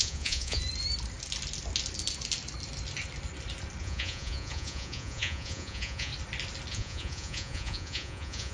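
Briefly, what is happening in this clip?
Light rain dripping and pattering in scattered small ticks.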